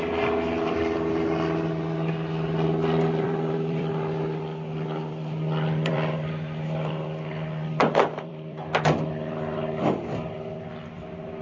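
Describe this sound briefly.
A heavy machinery engine running in a scrap yard, its pitch rising and falling as it works.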